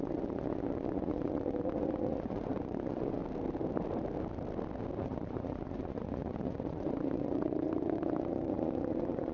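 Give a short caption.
A vehicle driving along a road: a steady low rush of wind and road noise.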